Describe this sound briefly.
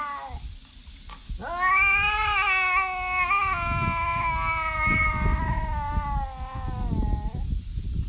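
Tabby cat yowling in long, drawn-out calls.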